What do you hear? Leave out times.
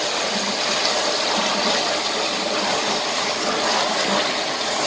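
Steady sizzling of chopped onion, garlic, green pepper and freshly added tomato frying in olive oil in a large pot while a spatula stirs them.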